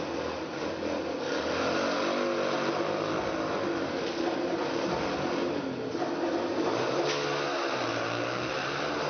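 Motorcycle engines revving inside a steel-mesh globe of death, their pitch rising and falling over and over as the riders circle the sphere.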